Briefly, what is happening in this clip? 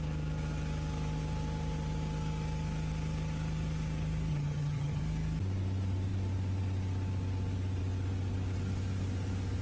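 MK3 Toyota Supra's turbocharged inline-six running loud at a steady speed.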